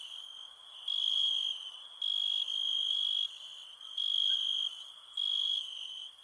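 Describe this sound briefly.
Night-time ambience.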